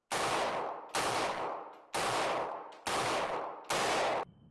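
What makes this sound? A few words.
rifle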